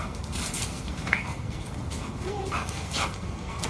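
A dog whining briefly, a short high whine about a third of the way in and a short rising one a little past the middle, both faint, over a steady low rumble with a few soft clicks.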